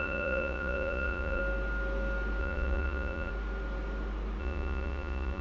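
A metal chime, struck once just before, rings with a clear, bell-like tone that slowly dies away over about four seconds, the highest notes fading first. It marks the start of the story.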